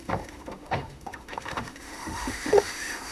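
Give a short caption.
Irregular knocks and slaps of small waves against a fiberglass skiff's hull.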